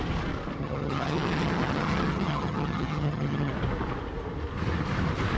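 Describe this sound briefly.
Sur-Ron Ultra Bee electric dirt bike ridden along a forest dirt trail: a loud, noisy rush of tyres, chain and drivetrain, with no engine note.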